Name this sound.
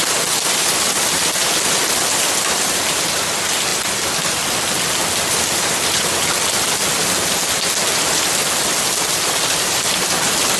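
rain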